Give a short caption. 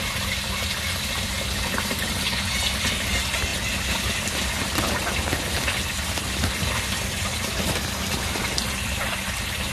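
Water pouring steadily from a fountain spillway into a duck pond.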